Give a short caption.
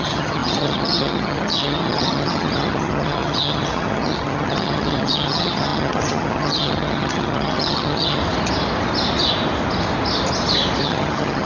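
Small birds chirping over a steady city background hum.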